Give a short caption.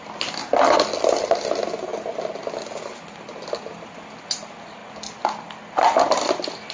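Kittens' paws and a hollow plastic ball knocking against a plastic basket: scattered light clicks and taps.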